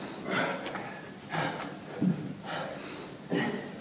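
Heavy breathing from men working through kettlebell Turkish get-ups, with a breath about once a second and a short grunt about halfway through.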